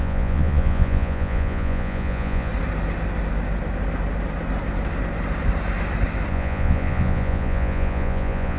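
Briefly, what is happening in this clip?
Small fishing trawler's engine running steadily as it cruises through the harbour, a low even rumble, with wind buffeting the microphone now and then.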